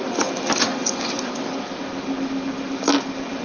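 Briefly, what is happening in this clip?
Small clicks and taps of wire leads and capacitor parts being handled on a workbench during soldering.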